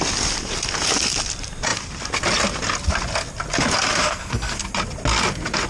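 Hands rummaging through a cardboard box of items wrapped in plastic bags: plastic rustling and crinkling with small knocks of objects being moved, and one louder thump about five seconds in.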